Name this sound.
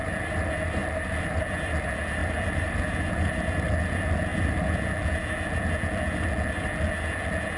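wind noise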